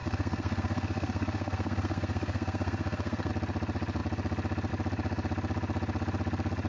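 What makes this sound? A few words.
ATV engine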